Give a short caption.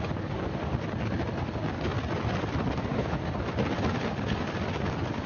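Wind rushing over the microphone of a moving motorcycle, with the small single-cylinder engine of a Honda Pop 100 running steadily underneath at cruising speed.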